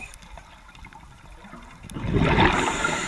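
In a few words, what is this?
air bubbles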